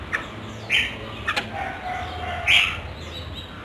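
Red-whiskered bulbul chirping from its cage: two short, high calls, about a second in and again near three seconds, with a couple of faint clicks between them.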